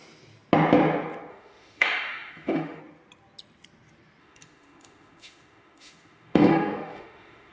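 A glass perfume bottle and its plastic cap being handled and set down on a wooden desk: four loud knocks, two close together near the start and one more near the end, each with a short ring, with a few light clicks between them.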